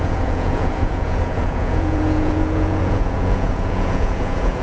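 Dafra Next 250 motorcycle on the move in traffic: its single-cylinder engine running steadily under a constant rush of wind and road noise.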